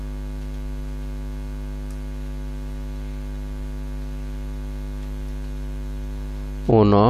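Steady electrical mains hum, unchanging throughout.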